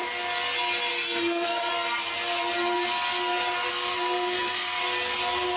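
Electric hand planer running over a foam surfboard blank: a steady motor whine with a hiss of shaved foam that comes and goes as the planer cuts.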